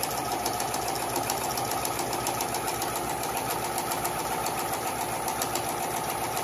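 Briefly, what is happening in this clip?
Pfaff sewing machine running at a steady speed, its needle stitching a long straight seam through layers of fabric with a fast, even rhythm.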